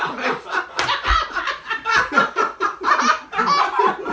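Several people laughing hard together in rapid bursts, with a single sharp click about a second in.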